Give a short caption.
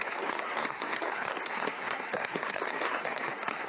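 Cinema audience applauding steadily, a dense patter of many hands clapping.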